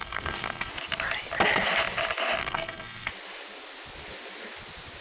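Handling noise from the camera being moved: scattered clicks and knocks, with a sharp knock about a second in, over a steady hiss.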